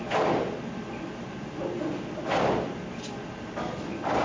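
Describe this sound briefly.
A few loud, echoing knocks.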